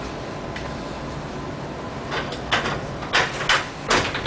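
A tram driver's cab door being opened: a run of clicks and knocks, a few tenths of a second apart, starting about halfway through. Underneath is the steady low hum of the tram's interior.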